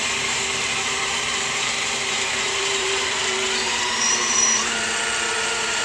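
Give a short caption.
Electric motors and gearboxes of a remote-control CAT 5110B model excavator whining as it drives on its tracks and works its boom, the pitch shifting as the motors change speed.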